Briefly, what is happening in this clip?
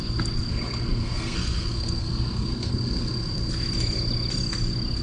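Insects singing a continuous, steady high-pitched trill over a low, steady rumble.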